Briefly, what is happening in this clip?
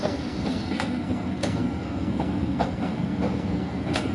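Passenger coaches of an express train rolling past: a steady rumble of the wheels on the track, with irregular clacks as the wheels cross rail joints.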